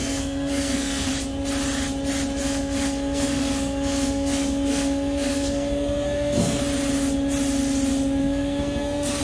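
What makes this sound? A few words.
spray gun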